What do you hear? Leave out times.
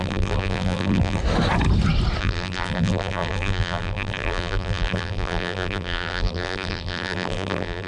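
Footsteps of a person walking over dry grass and dirt, an irregular run of short rustling steps, over a steady low rumble.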